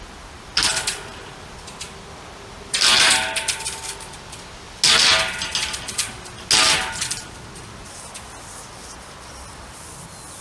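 Lengths of square steel profile pipe clanging against each other as they are shifted into place: four ringing metallic clanks about two seconds apart, the middle two the loudest.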